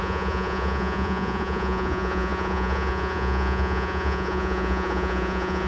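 Diesel engine of an old P&H excavator idling steadily, warming up just after starting.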